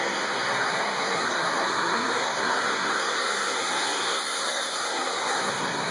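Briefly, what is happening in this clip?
Nitrous oxide and asphalt hybrid rocket motor on a pickup truck firing: a loud, steady rushing noise.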